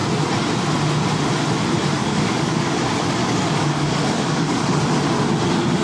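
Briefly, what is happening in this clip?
Corn flakes production line machinery running steadily.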